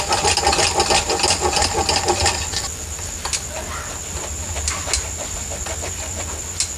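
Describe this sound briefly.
Mango pulp being rubbed by hand through a stainless-steel mesh strainer into a steel bowl.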